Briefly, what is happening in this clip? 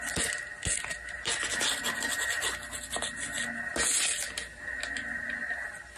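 A small blue eraser rubbed back and forth over a printed picture board: faint dry scratchy scrubbing, broken by occasional sharp little knocks as the board and eraser are moved.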